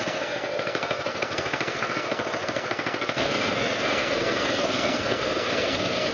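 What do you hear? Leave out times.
Coleman CT200U mini bike's 200cc single-cylinder engine running under a rider, with rapid firing pulses.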